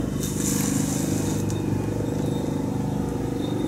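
A mother cat purring steadily as she nurses her kittens. About half a second in comes a brief soft rustle of movement.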